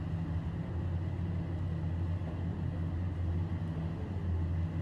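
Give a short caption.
A steady low mechanical drone with a faint, even high whine above it, unchanging.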